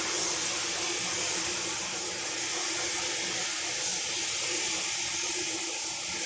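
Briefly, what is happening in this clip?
Steady loud air hiss from a gravity-feed paint spray gun spraying black paint, mixed with the paint booth's airflow.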